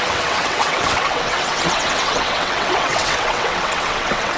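Steady rushing of a forest stream, with a few faint rustles from footsteps and tarp fabric moving over the forest floor.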